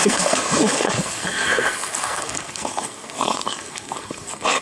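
Black Labrador splashing into pond water and swimming, the splashing loudest at the start and fading to softer paddling, with a couple of short splashes in the second half.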